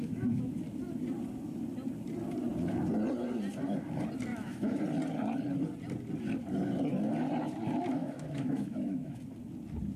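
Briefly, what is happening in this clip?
Puppies eating kibble from steel bowls in a feeder stand.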